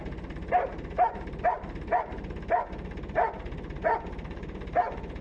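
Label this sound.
dog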